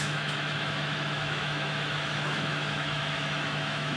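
Radio-controlled model Volvo excavator's hydraulic pump running steadily as the arm and bucket dig into sand, a constant mechanical hum with a faint click or two about a quarter of a second in.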